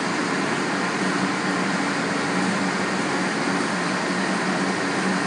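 Steady whir of cooling fans, with a low hum underneath and no change throughout.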